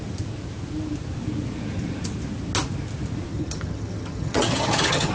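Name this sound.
clicks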